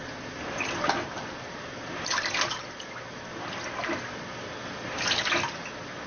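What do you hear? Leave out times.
Electrolux Direct Drive LTM16 top-load washer agitating a full tub of rinse water on its delicate program.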